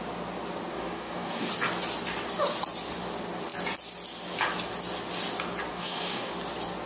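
A boxer puppy and an adult boxer dog play-fighting: scuffling and mouthing, with a few short whimpers, starting about one and a half seconds in.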